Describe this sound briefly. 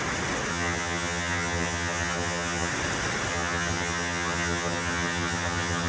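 Waterfall rushing steadily, white water pouring off a rock ledge into a pool below.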